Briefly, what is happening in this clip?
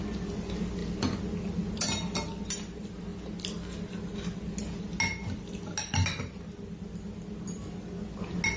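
Metal spoon and fork clinking and scraping against a glass bowl of noodle soup, in scattered sharp clinks, over a steady low hum.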